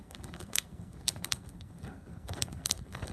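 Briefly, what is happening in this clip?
Clear plastic zipper storage bag crinkling as it is handled at its zip closure, a run of irregular sharp crackles.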